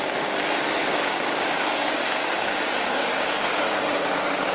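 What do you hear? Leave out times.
Motorised rug-beating machine running steadily as it is pushed over a rug.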